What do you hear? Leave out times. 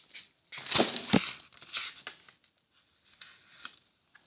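Plastic toy packaging crinkling and rustling as it is handled and torn open.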